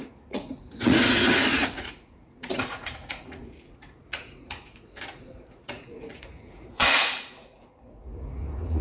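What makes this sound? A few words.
cordless drill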